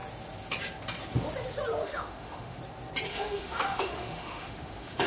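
Food sizzling in a wok over a high-flame range as a metal ladle stirs and scrapes it, with a few sharp clanks of ladle on wok, and a steady hum underneath.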